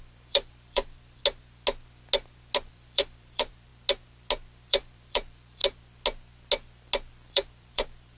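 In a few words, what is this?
clock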